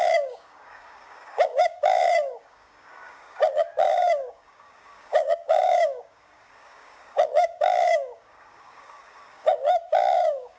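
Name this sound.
spotted dove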